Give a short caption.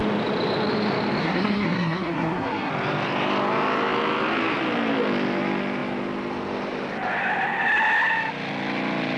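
Traffic and engine noise from cars and motorcycles running and revving.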